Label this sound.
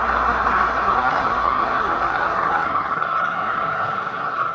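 paramotor engine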